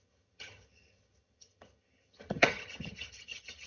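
Hand sounds. It is mostly quiet with a few faint clicks, then about two and a half seconds in comes one sharp slap of hands, followed by quick rubbing and rustling of the hands.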